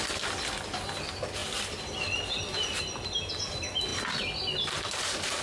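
Gloved hands scooping potting soil from a plastic bag and dropping it into a large plastic planter, heard as a few short rustling scrapes, the loudest cluster near the end. Small birds chirp briefly in the middle.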